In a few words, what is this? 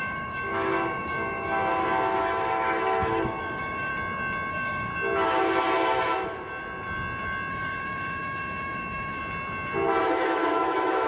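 train horn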